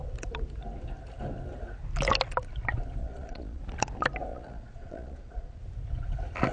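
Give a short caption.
Water sloshing and gurgling around a GoPro in its waterproof housing as it is dipped at and below the surface, heard muffled with a steady low rumble. Scattered sharp knocks and splashes run through it.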